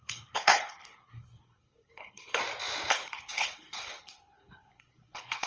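AA batteries being pressed and slid into the plastic battery compartment of an RC car remote: a string of sharp clicks and knocks, with a longer run of scraping and rattling in the middle. More clicks come near the end as the compartment cover goes back on.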